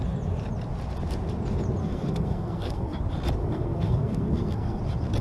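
Scandi-ground carbon-steel bushcraft knife (Casstrom Woodsman K720) carving feather sticks down a stick of beech: a quick, irregular run of short scraping cuts as curls are shaved off. The wood is a bit far gone, partly rotten.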